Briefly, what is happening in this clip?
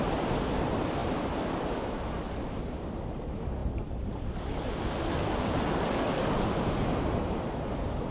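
Sea surf breaking on a beach, the wash swelling and fading in three surges, with wind buffeting the microphone.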